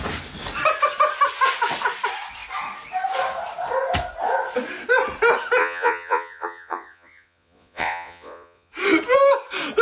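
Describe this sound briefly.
German Shepherd giving a quick run of short, high-pitched barks and yelps in two bouts.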